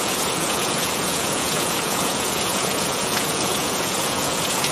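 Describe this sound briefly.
Steady rainfall: an even, unbroken hiss of rain.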